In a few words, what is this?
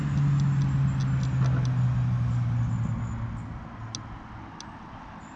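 vehicle engine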